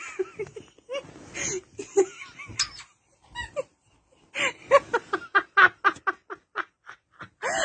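A person laughing hard, breaking into a fast run of short "ha" pulses, about four a second, in the middle, and laughing louder again near the end.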